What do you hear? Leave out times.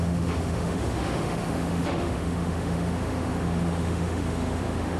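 Air-operated passenger doors of a Sanyo Electric Railway 3050-series commuter car.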